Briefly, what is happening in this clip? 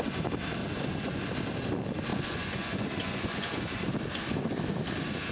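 Case 4.5-litre four-cylinder turbo diesel of a 2012 Case 580 Super N backhoe, running steadily while the backhoe boom and bucket are worked.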